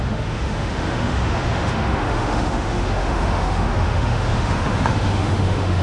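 Steady street traffic noise, a continuous rumble of cars going by.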